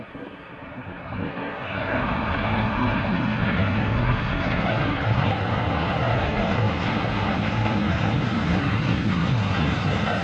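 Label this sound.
jet engine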